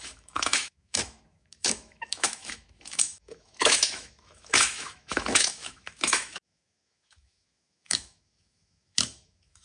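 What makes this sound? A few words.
slime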